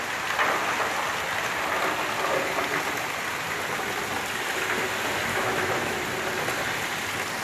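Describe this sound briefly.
Cyclone Gaja's wind and heavy rain lashing coconut palms: a loud, steady rush.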